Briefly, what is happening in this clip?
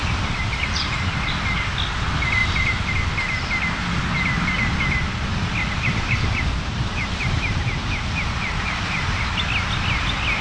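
Small birds chirping in quick runs of short, high notes over a steady low rumble.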